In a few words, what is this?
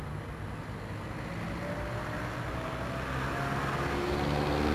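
vehicle engine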